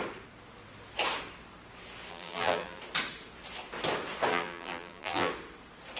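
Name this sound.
martial arts uniform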